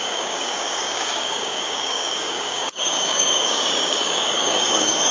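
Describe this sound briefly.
Tropical forest insect chorus.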